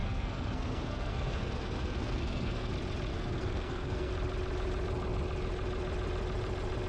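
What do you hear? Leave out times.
1970 Ford 3000's 2.9-litre three-cylinder diesel engine idling steadily.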